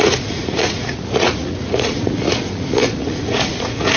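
A person chewing a mouthful of food close to a clip-on microphone, with a steady run of sharp mouth clicks and crunches about once every 0.6 seconds, seven in all.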